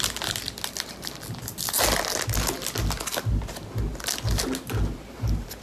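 Foil Pokémon booster pack wrapper crinkling and tearing as it is opened and handled, with a cluster of sharp crackles, the loudest about one and a half seconds in, then quieter rustling as the cards come out.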